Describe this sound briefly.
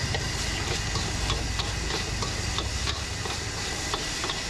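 Spatula rapidly scraping and clinking against a wok as fried rice is stir-fried, with steady sizzling and the low rush of the gas burner underneath.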